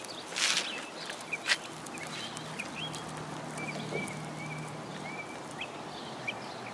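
Outdoor ambience of small birds chirping in short, scattered calls, with a faint steady low hum from about two and a half to five and a half seconds in and a couple of brief clicks near the start.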